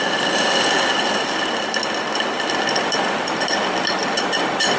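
Hydrated zinc sulfate crystals crackling in a glass test tube as they are heated very strongly, giving sharp ticks and pops. The pops begin about two seconds in and come faster and louder toward the end, over the steady hiss of the Bunsen burner.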